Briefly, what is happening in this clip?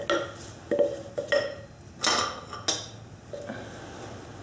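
Irregular metal clinks and clanks of wrenches, connecting-rod caps and pistons being worked loose, lifted out and set down on a Datsun L24 inline-six engine block, with a few sharper, louder knocks among them.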